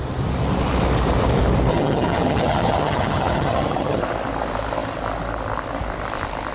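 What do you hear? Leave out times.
Road traffic on a slushy, snow-covered street: a steady low rumble.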